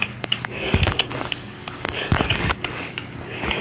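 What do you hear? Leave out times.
Handling noise from a phone being moved and shaken in the hand: scattered clicks, knocks and rubbing.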